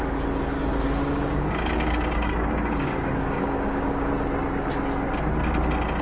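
Fishing boat's engine and hydraulic longline hauler running steadily as the line is hauled in: a loud low rumble with a steady hum whose pitch shifts slightly twice.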